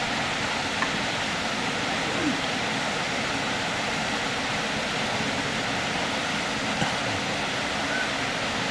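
Shallow mountain stream flowing over a stony bed: a steady, unbroken rush of water.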